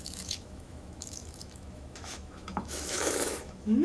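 Water poured from a plastic cup into a pan of ramen broth, briefly at the start. About three seconds in comes a noodle slurp, then a short hum that rises and falls in pitch.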